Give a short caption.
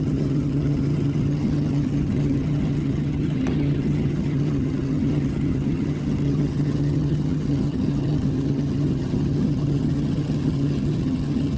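Boeing 737-700 cabin noise during descent: the CFM56-7B turbofans and rushing airflow make a steady low rumble with an even hum.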